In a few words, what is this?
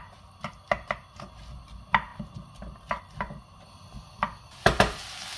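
wooden spoon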